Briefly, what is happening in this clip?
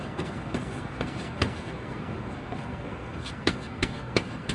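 A paintbrush spreading Mod Podge on cardboard: soft scratchy strokes and small taps.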